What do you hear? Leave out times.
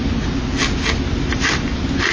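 Small neodymium magnet balls clicking sharply as rows are pried off a magnet-ball hexagon and snapped together into a line. The clicks come irregularly, a dozen or more, with short gaps between.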